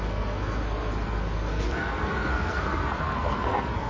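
Steady low rumble of an underground parking garage. From about halfway in, a faint distant siren wails, falling slowly in pitch, and a few knocks sound near the end.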